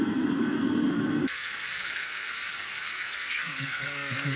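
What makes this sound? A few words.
stream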